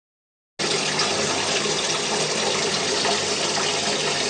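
Bathtub faucet running full, water gushing steadily into the tub; it starts suddenly under a second in.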